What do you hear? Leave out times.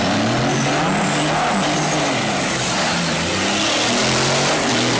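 Two diesel trucks accelerating hard down a drag strip.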